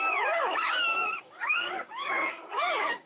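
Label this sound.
puppies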